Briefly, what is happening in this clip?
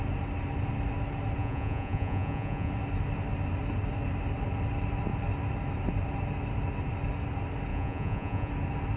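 Steady cockpit hum of a parked, powered-up Airbus A350-900.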